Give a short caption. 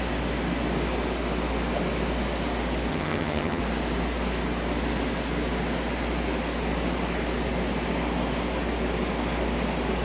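Steady rush of an aquarium's water circulation and aeration, a continuous hiss with faint fine crackling, over a constant low pump hum.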